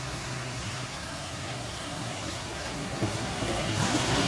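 Steady outdoor background hum and hiss, like distant traffic, with a brief louder rush of noise about four seconds in.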